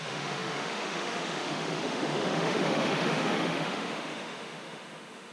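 A sea wave breaking and washing up a shingle beach: a rush of surf that swells over a few seconds, peaks in the middle, then fades away.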